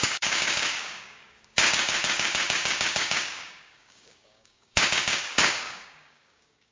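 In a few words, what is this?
machine gun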